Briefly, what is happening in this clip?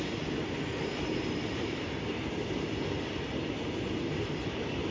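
A train nearing on the line.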